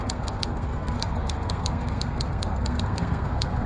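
Smartphone keyboard clicks as a message is typed: quick, uneven taps, several a second, over a steady low rumble.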